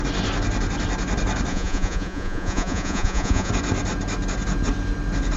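Caran d'Ache Luminance coloured pencil scribbling lightly over Clairefontaine Pastelmat. It makes a faint, scratchy rasp of quick short strokes that grow denser about halfway through, laying an even base layer of colour over the drawn tongue.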